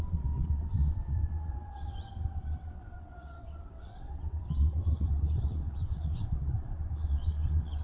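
A siren wailing, its pitch sliding slowly down and then turning upward again about three and a half seconds in, over small birds chirping repeatedly and a gusty low rumble.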